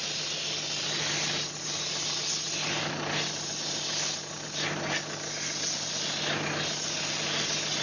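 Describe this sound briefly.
Compressed air hissing loudly from an air gun as the radiator and cooler stack of a John Deere 5100M tractor are blown clean, over a steady motor hum.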